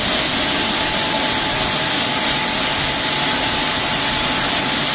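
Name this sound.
car wash dryer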